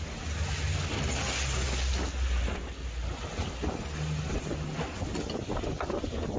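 Open fishing boat running through choppy sea: wind buffeting the microphone over a steady low rumble, with the hull slapping and splashing through the waves, most sharply about half a second in.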